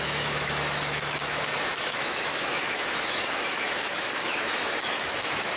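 Steady rain falling, with short high bird chirps repeating throughout.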